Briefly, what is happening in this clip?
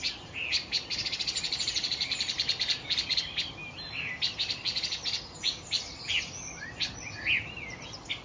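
Songbird singing: a busy run of sharp chirps, quick sweeping notes and fast trills.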